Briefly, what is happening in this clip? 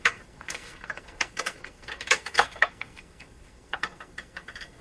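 Runs of quick clicks and clatter from a screwdriver backing screws out of the plastic back of a Sony HCD-CP300 micro hi-fi, with short pauses between the runs.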